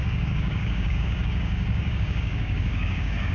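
Small motorcycle engine running steadily, loud and close, with a fast low engine pulse.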